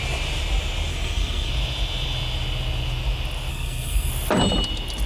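A steady low hum, then about four and a half seconds in a single sharp impact with a brief metallic ring: a stainless steel throwing star striking the target board. It appears not to stick, since the thrower goes on to say the stars only stick if thrown correctly.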